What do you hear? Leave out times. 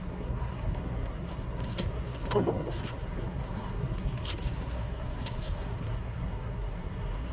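Knife cutting garlic cloves on a wooden cutting board: scattered light taps and clicks, over a steady low rumble from the truck.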